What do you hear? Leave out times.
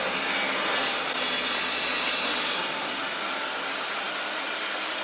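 Benchtop table saw running with a steady high motor whine while oak board is cut into 3-inch strips.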